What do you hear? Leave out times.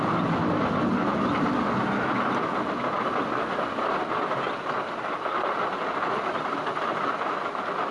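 Heavy rain clattering on a car's metal roof, heard from inside the car as a dense, steady patter of drops.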